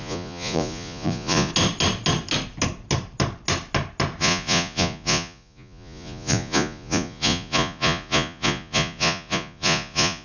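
Hammer striking the hub of a Garden Way cart wheel in quick sharp blows, about four a second, in two runs of about four seconds each with a short pause between. The blows are knocking the wheel off its axle.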